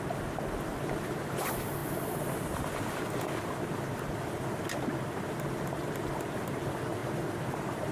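A cast with a spinning rod: a short swish about a second in, trailing into a brief hiss as the line pays off the reel, then a sharp click a few seconds later, likely the bail snapping shut, over a steady background of lapping lake water.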